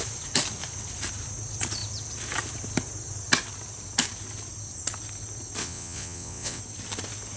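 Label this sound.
chopping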